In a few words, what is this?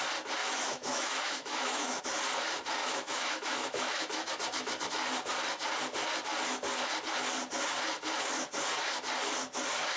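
rasp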